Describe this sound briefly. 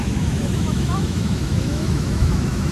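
Steady low outdoor rumble, with faint distant voices of people coming through now and then.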